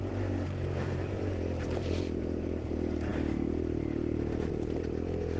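Engine of a 50cc Motrac M5R mini supermoto motorcycle running under throttle while riding. Its note dips about half a second in, then climbs and holds. Short bursts of dirt and gravel noise from the knobby tyres come in a couple of times.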